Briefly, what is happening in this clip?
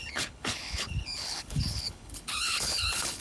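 Trapped field rats squealing again and again, short high-pitched calls over the clink and rattle of wire-mesh cage traps being shaken and knocked together, with low thumps from the handling.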